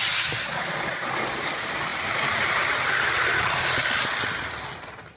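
ICE 3 model train running at speed on its track: a rushing rattle of wheels and motor that swells as the train passes close, right at the start and again about three and a half seconds in, then dies away near the end.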